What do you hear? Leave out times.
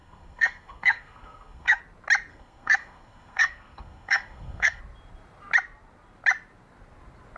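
Female green junglefowl calling.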